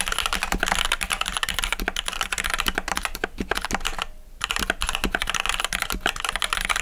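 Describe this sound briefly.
Continuous typing on a Red Square Keyrox Classic TKL v2 mechanical keyboard with Gateron Red linear switches, PBT doubleshot keycaps and lubed plate-mount stabilizers: a dense run of keystroke clacks.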